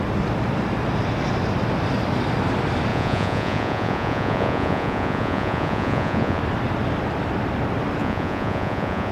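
Steady rushing noise of wind on the microphone over open harbour water, with no horn or other distinct event.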